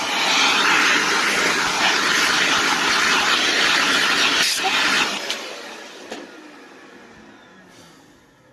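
Vacuum cleaner running, sucking grit out of the nooks of a plastic RC spur gear and cush drive parts. It is switched off a little over halfway through and winds down slowly to near silence.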